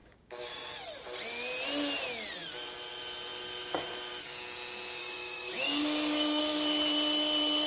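Cordless drill running with a ring on a mandrel spinning in its chuck. The motor whine rises and falls in speed, then steps up to a steady, higher whine about six seconds in. There is a single sharp tick about four seconds in.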